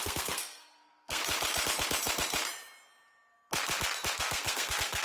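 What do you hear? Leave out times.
Ruger 10/22 .22 LR rifle with a Franklin Armory BFS III binary trigger firing seven strings of rapid shots, one round on the pull and one on the release, fed from a drum magazine. The strings are broken by short pauses, and the last one is very short. The jams come from the drum, not the trigger.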